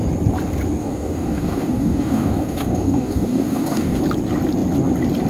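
Pond water sloshing and lapping as people wade waist-deep and work a mesh fishing net through it, with a few small splashes and drips.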